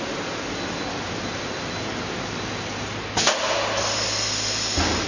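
A CNC router with an automatic unloading table running with a steady machine noise. About three seconds in there is a sharp clack, then a hiss lasting about a second, ending with a low thump, as the unloading system moves the board.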